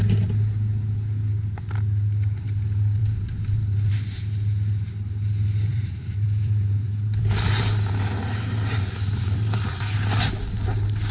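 Skis sliding and scraping over packed snow, with a steady low wind rumble on the microphone of the moving skier. The scraping grows louder about seven and a half seconds in.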